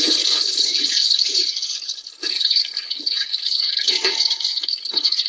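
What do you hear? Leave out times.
Hot oil sizzling steadily in an aluminium pot as fried potato pieces are lifted out with a wire skimmer, with a few sharp metallic clinks of the skimmer against the pot.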